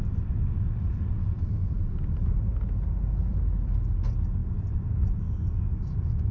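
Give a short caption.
Steady low rumble of a car driving on city streets, heard from inside the cabin.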